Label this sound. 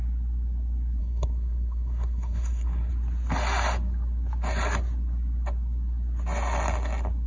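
embroidery thread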